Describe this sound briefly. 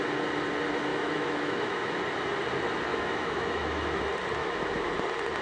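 Anycubic Photon resin 3D printer running: the steady whir of its cooling fan.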